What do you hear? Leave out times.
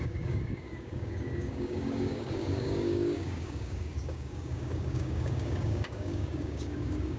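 Steady rumble of street traffic, with occasional clicks and knocks of a plastic toy and its cardboard box being handled.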